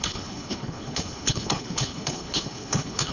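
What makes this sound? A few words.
stylus clicks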